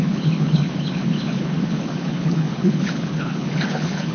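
Steady outdoor background noise with a few faint bird chirps about half a second in. Light water splashing near the end as a hooked bass breaks the pond's surface.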